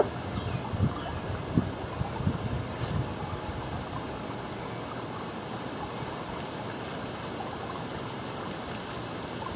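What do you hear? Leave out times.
Brush strokes spreading two-part epoxy over a plywood lid: scattered soft knocks and handling noise.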